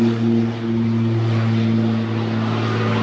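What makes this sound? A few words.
propeller aircraft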